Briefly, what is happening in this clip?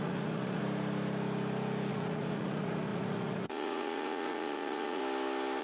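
Honda eu2000i inverter generator's small single-cylinder engine speeding up out of eco mode as a space heater's roughly 1,500-watt load (about 12.9 amps) comes on.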